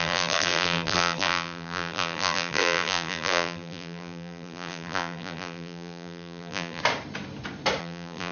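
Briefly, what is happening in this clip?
A series of sharp plastic clacks and snaps from Nerf foam-dart blasters being primed and fired.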